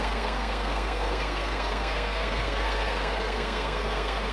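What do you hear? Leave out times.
Livestock truck's engine idling, a steady unbroken drone.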